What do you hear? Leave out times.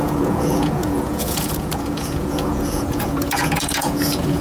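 Hands and pliers working a rubber fuel hose and its hose clamps onto an engine fitting: scattered clicks, scrapes and rustles.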